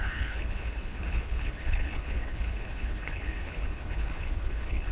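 Wind buffeting the action camera's microphone as a bicycle rolls along at riding speed, a steady low rumble with a faint hiss of road noise. A few short, wavering high chirps sound about half a second in.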